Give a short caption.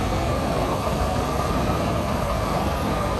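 Forest stream flowing, a steady rush of water with no breaks.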